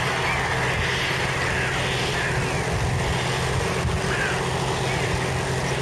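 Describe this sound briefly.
Valtra T174's 7.4-litre six-cylinder diesel engine running steadily under load, pulling a five-furrow reversible plough through the soil. Crows caw repeatedly over the engine.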